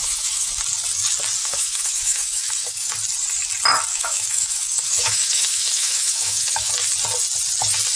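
Sliced vegetables sizzling as they hit hot oil in a non-stick grill pan, a steady hiss with scattered light clinks and one sharper knock about halfway through as they are stirred with a spatula.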